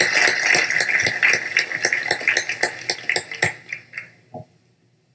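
Audience applauding: many overlapping hand claps that thin out and stop about four seconds in.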